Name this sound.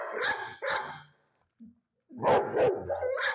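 dog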